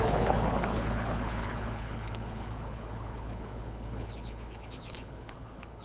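Outdoor street ambience: a vehicle going by, loudest at the start and fading away, with a few faint bird chirps about two-thirds of the way through.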